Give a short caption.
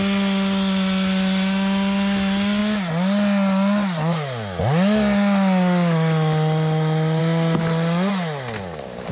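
Top-handle chainsaw revving and cutting through a tulip poplar limb, its engine pitch sagging and recovering as the chain bites.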